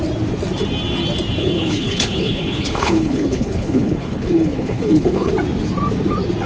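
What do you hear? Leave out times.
Several caged domestic pigeons cooing.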